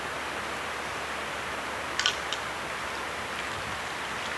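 Steady rush of flowing floodwater, with a couple of light clicks a little over two seconds in.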